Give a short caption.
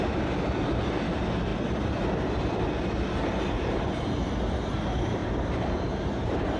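R160 subway train pulling out of the station and running past, its electric propulsion whining in several high tones that shift in pitch as it speeds up over the rumble of wheels on the rails.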